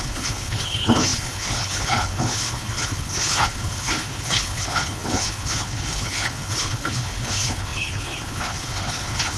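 Crushed garlic and ground spices frying in ghee in a pan on low flame, with scattered crackles throughout, while a wooden spatula stirs and scrapes through the mixture.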